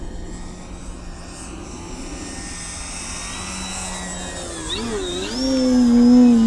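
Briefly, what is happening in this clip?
Electric RC plane in flight, its brushless motor and 15x8 inch wooden propeller making a steady pitched hum with a faint high whine.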